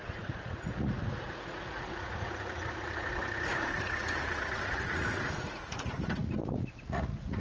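Vehicle engine idling with a steady low hum. Several short, loud sounds come near the end.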